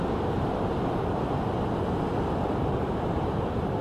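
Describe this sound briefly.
Rough Lake Michigan surf breaking in rows onto the beach: a steady, dense rumble of waves with no lulls.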